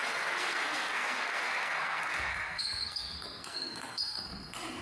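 Crowd noise in the hall for about the first two seconds, then a table tennis rally: the ball struck by the rackets and bouncing on the table, sharp clicks with a short high ring about two a second.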